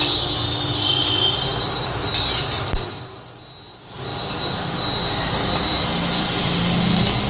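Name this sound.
kitchen noise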